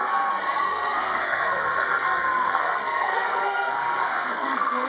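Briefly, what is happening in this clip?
A crowd cheering and screaming, many high-pitched voices shrieking and whooping over a steady roar, as an award winner is named.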